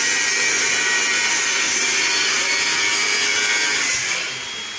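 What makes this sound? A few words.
power drill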